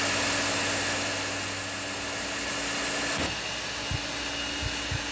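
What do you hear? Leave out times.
Countertop blender running with a jar of red berries: it starts suddenly.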